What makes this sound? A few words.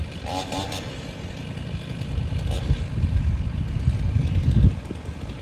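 chainsaw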